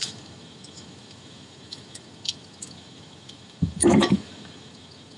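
Small metal turbo parts handled by hand, a piston-ring seal being worked onto a thrust collar: two sharp clicks at the start and a few faint ticks, then a brief scuffing handling noise about four seconds in.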